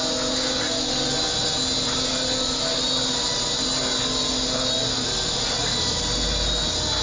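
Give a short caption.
Micro RC helicopter's small electric motors and rotors whirring steadily in flight, with a faint hum that drops in and out.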